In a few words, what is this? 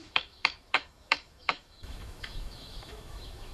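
wood knocking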